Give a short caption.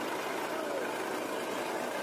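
A light helicopter with a shrouded tail rotor hovering low and settling onto the pad: steady, dense turbine and rotor-wash noise with a faint whine.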